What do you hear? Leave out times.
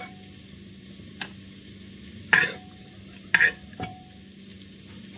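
About ten sharp clinks and taps of a utensil, spaced irregularly, some ringing briefly, over a steady low hum.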